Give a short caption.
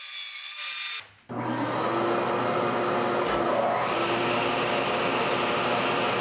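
A table saw running and cutting rabbets along pine 2x2 frame stock, with a steady, high, whining saw noise.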